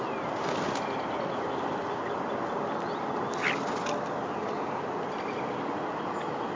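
Bird feeder ambience: a steady outdoor hiss with faint distant bird calls, a single short bird call about three and a half seconds in, and a brief flutter of wings near the end as birds land.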